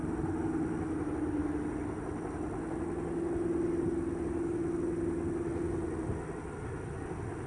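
Boeing CH-47 Chinook helicopters running on the ground, a steady low drone with a hum that fades about six seconds in.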